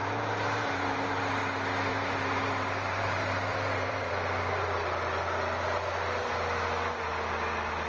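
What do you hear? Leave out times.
Ford 9700 tractor's six-cylinder diesel engine running steadily under load while pulling a five-bottom plow.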